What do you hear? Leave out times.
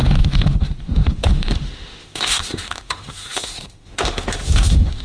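Paper envelope rustling in the hand, with clicks and thumps from a hotel room door's card lock and metal lever handle being worked.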